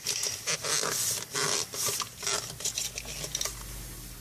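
Thin plastic drink bottles crinkling and scraping in the hands as the two bottle halves are pushed and twisted together at their screw caps: a run of short crackles and clicks that thins out over the last two seconds.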